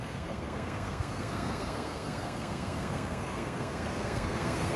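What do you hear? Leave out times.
Small sea waves breaking and washing up a sandy beach in a steady surf wash, with wind buffeting the microphone.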